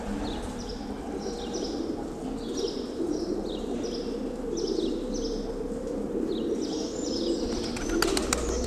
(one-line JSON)
{"title": "Cave Agia Sofia, Crete, chapel in the cave", "date": "2019-05-04 10:45:00", "description": "there's a chapel in the cave...ambience with pigeons", "latitude": "35.41", "longitude": "23.68", "altitude": "337", "timezone": "Europe/Athens"}